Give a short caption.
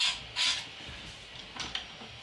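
Ender 3 print bed pushed back and forth by hand along its Y axis, its stepper motors disengaged.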